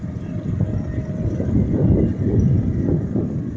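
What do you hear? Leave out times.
Wind buffeting the microphone aboard a boat under way at sea.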